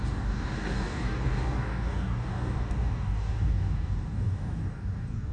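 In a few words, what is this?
car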